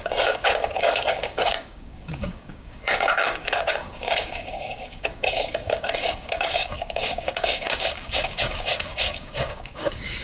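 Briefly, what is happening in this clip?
Close handling noise as hands work a vintage rangefinder camera and its lens over bubble wrap.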